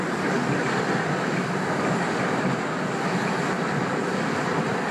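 R32 subway train running through a tunnel: a steady, loud noise of wheels on rail and running gear.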